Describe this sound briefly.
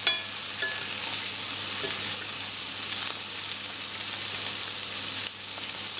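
Steak frying in foaming butter with garlic cloves in a cast-iron skillet, basted with a spoon: a steady sizzle over a low hum.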